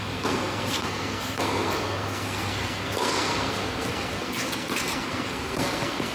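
Tennis balls bouncing on an indoor hard court, a few separate knocks with a short ring in the hall, then a sharp racquet strike on the serve near the end, the loudest sound. All of it sits over a steady low hum.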